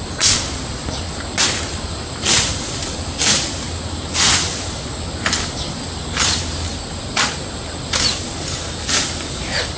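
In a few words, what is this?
strokes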